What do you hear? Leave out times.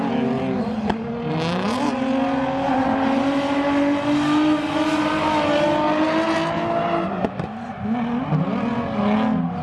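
A car engine revving hard while drifting, its pitch climbing and dropping again and again as the throttle is worked, over screeching tyres.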